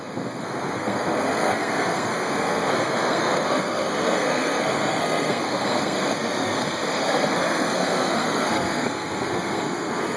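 Ocean surf breaking and washing over a flat rock shoreline, a steady rush of waves.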